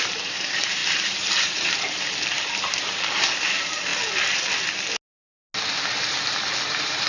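Sliced rattan shoots and tuhau sizzling as they are stir-fried in a metal wok, with the light scrape of a spatula turning them. The sound cuts out completely for about half a second after five seconds in.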